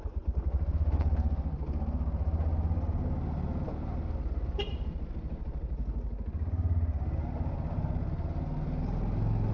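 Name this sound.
motorcycle engine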